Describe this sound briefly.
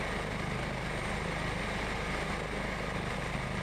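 Airbus H145 twin-turbine helicopter running on the ground with its rotor turning: a steady, even drone of rotor and turbines with a thin high whine over it, unchanged throughout.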